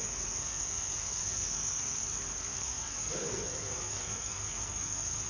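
Steady, high-pitched insect chorus: a continuous shrill buzz.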